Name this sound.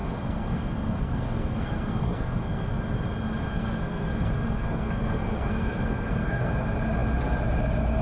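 metro train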